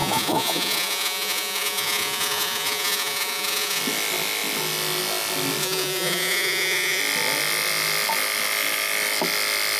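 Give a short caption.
Electric hair clippers buzzing steadily as they cut the short hair at the nape of the neck.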